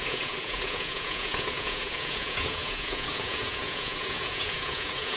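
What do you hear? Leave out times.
Oxtail pieces sizzling steadily as they brown in hot oil in an aluminium pressure cooker, with light crackling, while a metal spoon stirs and turns them.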